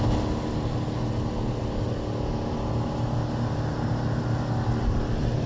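Canopied motorboat running steadily at speed: an even engine drone under the rush of water thrown off the hull.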